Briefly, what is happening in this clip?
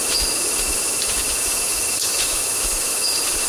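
Steady high insect buzzing of the forest, broken by a few sharp snaps.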